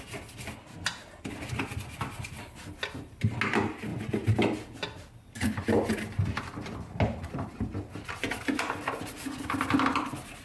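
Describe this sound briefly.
A stiff brush scrubbing the plastic inside of a refrigerator with baking soda to lift dried-on food, in bouts of quick back-and-forth strokes with short pauses between.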